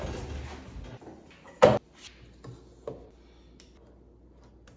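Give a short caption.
Rolling workshop cabinet rumbling on its casters across a concrete floor.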